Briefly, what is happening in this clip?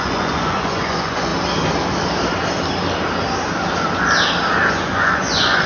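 Birds calling.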